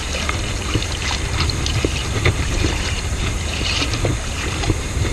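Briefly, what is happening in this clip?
Shallow seawater lapping and sloshing, with a steady low rumble underneath and scattered light ticks and small splashes at irregular intervals.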